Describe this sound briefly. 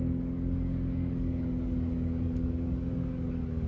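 Car engine heard from inside the cabin, idling low while stopped.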